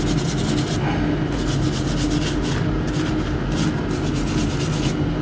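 A hand brush scrubbing rust, loosened by electrolysis, off a steel adjustable wrench: quick back-and-forth scraping strokes in bursts of about a second, with short pauses between them.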